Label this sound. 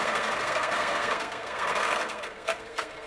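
sewing machine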